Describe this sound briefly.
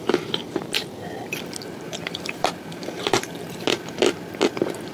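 Close-miked crunching and chewing of dry clay pieces coated in blue clay paste: sharp, irregular crunches, several in quick clusters, between quieter chewing.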